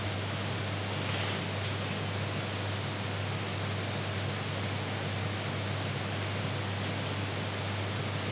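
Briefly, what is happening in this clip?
Room tone: a steady low hiss with a faint constant hum underneath.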